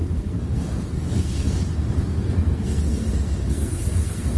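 A CSX freight train's cars rolling past just below, their wheels on the rails making a steady low rumble. A high hiss swells and fades twice over it.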